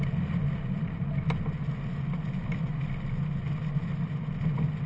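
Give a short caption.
Air rushing past a hang glider and its wing-mounted camera in flight: a steady low rumble of wind on the microphone, with a few sharp clicks.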